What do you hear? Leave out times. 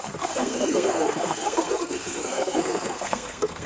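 Power drill turning a hand ice auger as it bores through lake ice, the blades grinding and churning up ice chips and slush.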